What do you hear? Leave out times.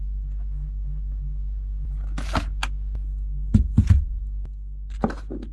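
Knife work on a cutting board: irregular sharp knocks and a few short scraping strokes over a steady low hum.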